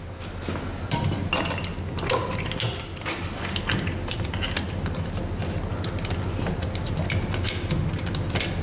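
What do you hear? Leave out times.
Scattered light metal clinks and clicks as the parts of a brake piston compression tool (threaded spindle and adapter plate) are handled and fitted against a rear brake caliper, over a steady low background hum.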